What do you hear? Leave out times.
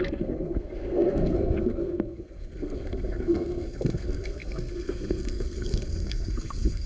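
Splashing as an action camera plunges into the sea.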